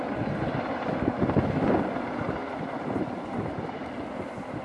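Helicopter rotor and engine noise, fairly steady, mixed with wind on the microphone.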